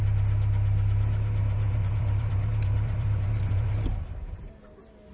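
Audi 80 engine idling steadily with a low hum, then switched off with the ignition key about four seconds in, stopping abruptly. A sharp click follows near the end as the key is turned back.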